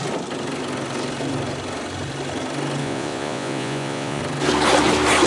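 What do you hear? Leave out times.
Small outboard motor on a motorboat running steadily at low speed.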